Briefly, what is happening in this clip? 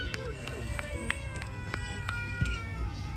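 Young players and onlookers shouting and calling across an open soccer field, in high, drawn-out voices whose pitch rises and falls, with a few faint knocks among them.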